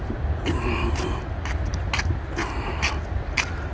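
Footsteps scuffing along a rough paved path, about two steps a second, over a steady low rumble.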